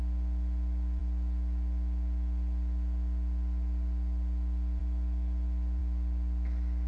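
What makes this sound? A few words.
mains hum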